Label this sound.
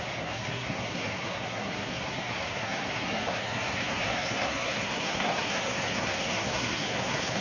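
flowing water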